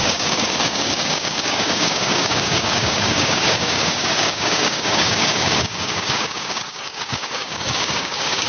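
Hailstorm of small hailstones mixed with rain, a dense steady hiss of countless tiny impacts; a little quieter from about five and a half seconds in.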